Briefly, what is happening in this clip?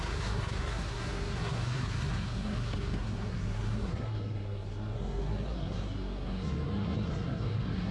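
Side-by-side buggy's engine running as it drives through a rocky creek crossing, with water rushing and splashing around it. The sound grows gradually louder as the buggy comes closer.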